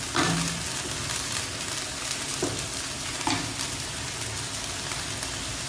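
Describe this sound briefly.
Chicken frying in a non-stick wok, sizzling and hissing in oil with a splash of water just added, while a wooden spatula stirs.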